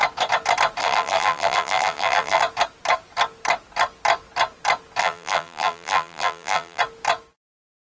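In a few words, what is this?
clock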